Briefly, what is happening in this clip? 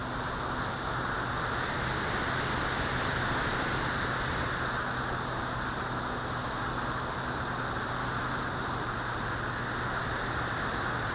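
Steady drone of a small aircraft's propeller motor.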